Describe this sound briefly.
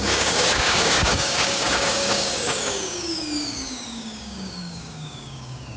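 Mitsubishi Jet Towel Smart hand dryer blowing: a loud rush of air with a high whine that comes up to speed at once.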